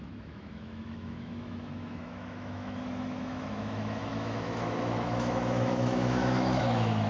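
2019 Can-Am DS 250 ATV's single-cylinder four-stroke engine held at full throttle on a timed run. It has its spark arrestor removed, is jetted up two sizes and has its carburetor spacer removed. It grows steadily louder as the quad approaches, then drops in pitch and level as it passes close by near the end.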